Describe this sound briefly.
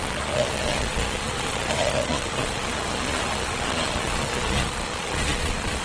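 A Toyota Hilux Surf's engine runs at low revs, a steady low rumble, as the 4x4 crawls up a wet slate rock slab. Water runs over the rock underneath.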